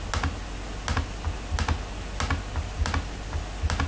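Clicking at a computer: sharp single clicks, unevenly spaced at roughly one or two a second, over a faint low hum.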